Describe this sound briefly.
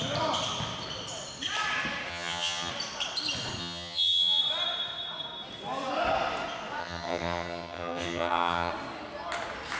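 Indoor basketball game: a ball bouncing on the hardwood court mixed with shouting voices, all echoing in a large gym.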